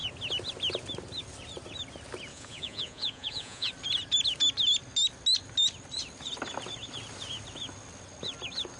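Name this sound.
duckling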